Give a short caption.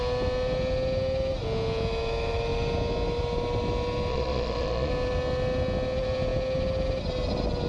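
Honda CBR250RR racing motorcycle's high-revving 250 cc inline-four engine, heard onboard at speed with wind rush. The engine note climbs under acceleration and falls away when slowing for corners, several times over.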